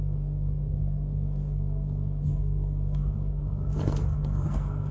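Steady low mechanical hum with a strong low pitch, with a brief rustle about three and a half seconds in.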